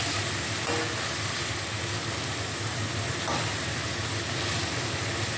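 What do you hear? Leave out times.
Goat-meat curry frying in an iron karahi, a steady sizzle as it is stirred and turned with a metal spatula. The spatula clicks against the pan now and then.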